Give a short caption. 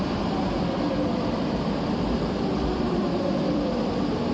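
Madrid Metro electric train. Its motor whine falls steadily in pitch over the running noise as it slows.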